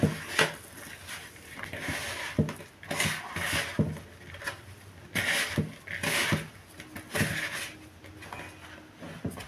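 A hand squeezing and rubbing flour into a crumbly dough in a plastic mixing bowl: irregular dry rustling swishes, about one or two a second, with soft knocks of hand and knuckles against the bowl.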